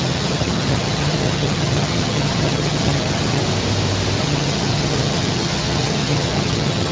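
Steady, loud factory-floor machinery noise: a dense hiss with a low hum underneath.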